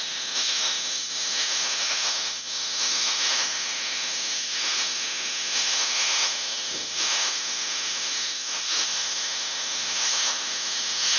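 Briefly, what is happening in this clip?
CNC plasma cutting torch cutting steel plate: a steady, hard hiss with constant crackling, over a thin high steady tone.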